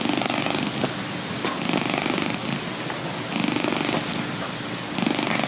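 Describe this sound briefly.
Tabby cat purring faintly.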